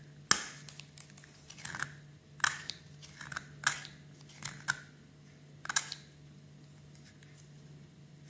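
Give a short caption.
Turquoise plastic plunger cookie cutter being assembled by hand.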